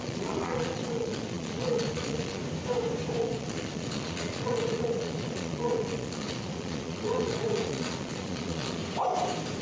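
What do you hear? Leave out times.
Dogs barking in a shelter kennel block over a steady background hum.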